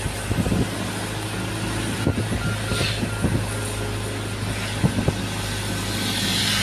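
Toyota Dyna truck's diesel engine running at a steady cruise, heard from inside the cab as a low hum with road and tyre noise. Irregular low knocks and rattles come from the cab over bumps, and a hiss swells briefly near the end.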